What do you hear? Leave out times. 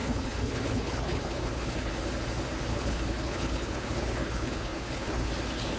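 Steady background hum and hiss with no distinct sound standing out.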